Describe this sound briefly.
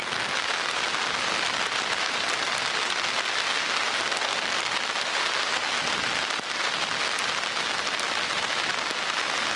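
Heavy downpour falling steadily: a dense, even hiss of rain.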